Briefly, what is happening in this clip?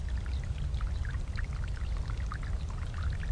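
Bubbler water feature running: water welling up and splashing in a steady patter of small drips and burbles, over a steady low rumble.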